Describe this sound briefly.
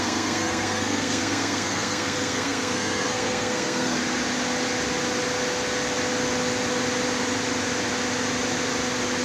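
Hydraulic press brake standing powered up.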